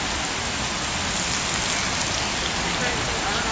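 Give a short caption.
Steady rain, an even hiss with a few faint ticks of drops.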